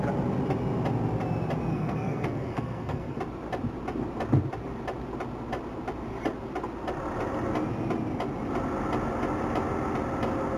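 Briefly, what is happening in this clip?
Mercedes-Benz Actros 3341 truck's V6 diesel engine running under load as the truck drives a rough dirt track, heard from inside the cab.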